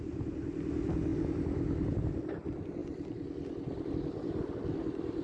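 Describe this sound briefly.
Engine of a piece of heavy logging machinery running steadily while on the move, a continuous drone over a low rumble.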